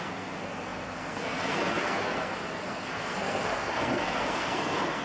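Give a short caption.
Sea waves washing.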